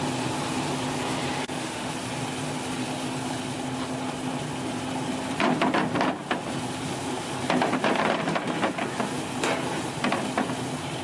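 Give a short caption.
QX-608 brush potato washing and peeling machine running: a steady motor hum under the hiss of the water spray and potatoes tumbling on the rotating brush rollers.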